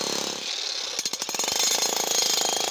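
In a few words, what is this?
breaker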